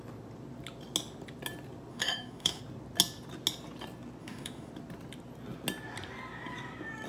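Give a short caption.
Metal chopsticks clinking and tapping against a ceramic bowl.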